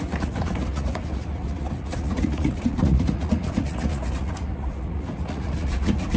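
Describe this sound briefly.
Cloth rubbing delicate cream into the leather of a dress shoe.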